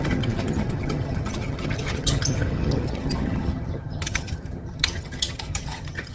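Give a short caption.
Clicks, taps and rustling as a small screwdriver and a plastic lamp housing are handled in gloved hands.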